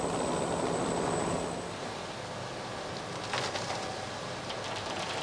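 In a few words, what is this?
helicopter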